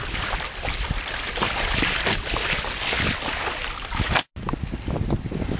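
Water rushing and splashing along the hull of a sailboat under way, a dense steady hiss. About four and a half seconds in it cuts off abruptly and is replaced by wind buffeting the microphone, with small waves splashing.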